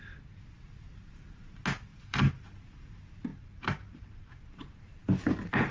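A handful of sharp wooden clicks and knocks from a skinny chisel pressed by hand into a wooden glazing bar, paring out the waste between the tenon cheeks back to the knife line. The loudest knocks come about five and a half seconds in, as the bar is handled on the bench.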